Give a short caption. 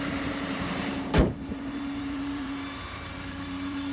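Ford 6.7 Power Stroke V8 turbodiesel idling steadily, with a few sharp knocks over it.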